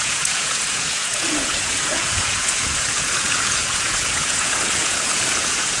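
Steady rush of flowing creek water, with a single small click about half a second in.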